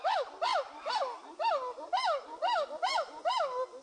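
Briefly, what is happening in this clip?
Chimpanzee hooting.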